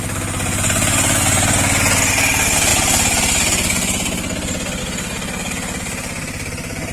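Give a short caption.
Bajaj auto-rickshaw's single-cylinder engine running at low speed as the three-wheeler circles over harvested moong plants to thresh them.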